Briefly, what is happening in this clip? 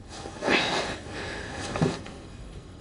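Ratchet wrench working the oil pump bolts on an engine block: handling rustle.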